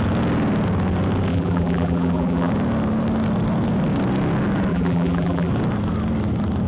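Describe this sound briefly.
Motorcycle and quad bike engines running loudly and continuously, with small rises and falls in pitch.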